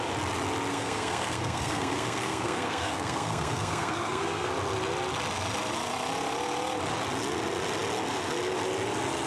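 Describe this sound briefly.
Many demolition derby cars' engines running and revving at once, loud and continuous, with overlapping revs rising and falling.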